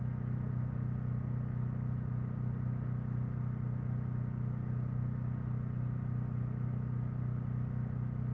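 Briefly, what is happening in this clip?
Heavy work vehicle's engine running steadily at a constant pitch.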